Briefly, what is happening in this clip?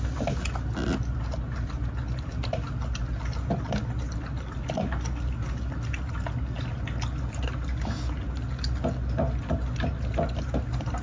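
Shih Tzus eating dry kibble from bowls: irregular sharp clicks and crunches of kibble against the bowls, over a low steady hum.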